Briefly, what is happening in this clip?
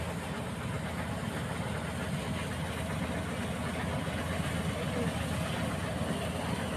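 Compact paddy combine harvester running as it cuts ripe rice: a steady, dense mechanical din that grows gradually louder as the machine comes closer.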